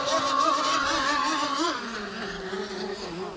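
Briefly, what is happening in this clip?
Mystic C5000-R radio-controlled racing boat running flat out across open water, its motor whining with a wavering pitch.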